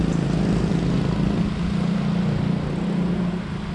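Steady low rumble of bicycle tyres rolling over a street paved with stone blocks.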